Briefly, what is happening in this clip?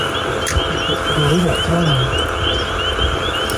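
A chorus of peeping frogs.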